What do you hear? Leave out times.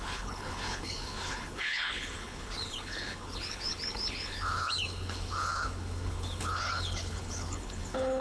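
Wild birds calling: a couple of harsh squawks.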